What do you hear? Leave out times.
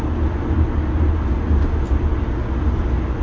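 Steady road and tyre noise of a car cruising at highway speed, heard inside the cabin as a constant low rumble with a hiss above it.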